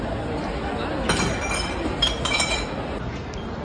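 Two clusters of sharp clinks with a short ring, about a second in and again around two seconds in, over the chatter of a crowd.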